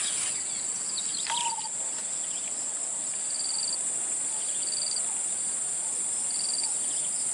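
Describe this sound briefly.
Insects droning steadily at a high pitch.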